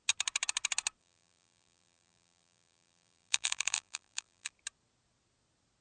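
Two runs of rapid, sharp clicks: about ten close together in under a second near the start, then another quick run about three and a half seconds in that thins out into four single clicks.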